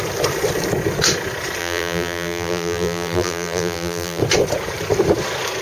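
Wind blowing across the microphone over choppy open water, a steady rushing noise, with two sharp slaps about one and four seconds in.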